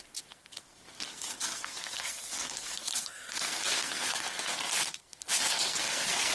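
Brown packing paper crinkling and rustling as hands dig through it in a cardboard box, with many small crackles. It stops briefly about four and a half seconds in, then comes back denser.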